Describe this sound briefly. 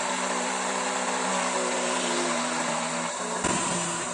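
Small bench drill press running with a steady motor whine while drilling holes through a thin white plastic board; the pitch dips and recovers as the bit bites.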